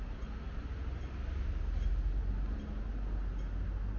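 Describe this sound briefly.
Street traffic noise.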